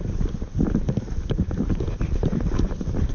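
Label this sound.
footsteps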